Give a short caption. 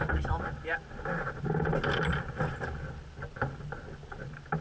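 Muffled, unclear voices mixed with frequent clicks and knocks of handling noise on a microphone, over a faint steady low hum.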